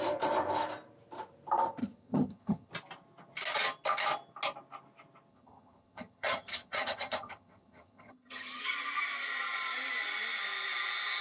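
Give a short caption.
Metal lathe running steadily while turning a long steel bar, with a follower rest on the carriage: an even machine sound with several fixed high tones.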